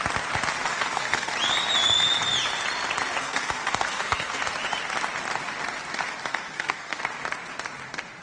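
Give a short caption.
A concert audience applauding after a sung phrase, with a few high whistles rising over the clapping.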